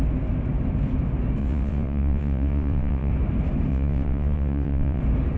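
Steady rumble of a Shinkansen train running, heard from a seat inside the passenger car.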